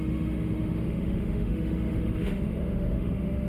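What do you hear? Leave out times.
John Deere 75D excavator's diesel engine running steadily under hydraulic load, heard from inside the cab. A few sharp knocks stand out over it, from the steel track chain being worked by the bucket.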